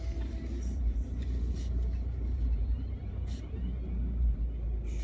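Low, steady rumble of a Nissan Patrol Y61's 3.0 diesel engine and drivetrain heard from inside its cabin as it drives slowly over rough grassland, with a few light rattles.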